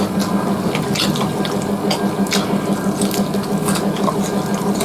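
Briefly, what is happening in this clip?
Hand-eating from steel plates: small scattered clicks and smacks of fingers, food and chewing over a steady low hum and hiss.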